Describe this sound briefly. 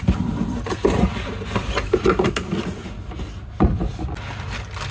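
Unboxing handling noise: a cardboard box and its packaging being opened and pulled apart, with rustling, crinkling and tearing sounds and sharp clicks and knocks.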